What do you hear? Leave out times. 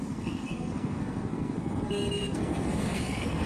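Busy street traffic with vehicle horns honking in short bursts again and again over steady road noise.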